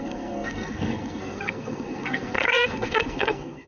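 Several loud, wavering bird calls in quick succession, starting about two and a half seconds in, over a faint steady background hum.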